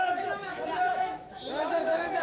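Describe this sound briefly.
Many voices talking over one another in a continuous hubbub, with the echo of a large hall.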